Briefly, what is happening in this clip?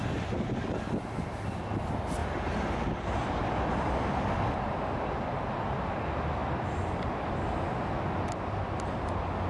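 Steady rumble of vehicle and rail traffic beside a railway line.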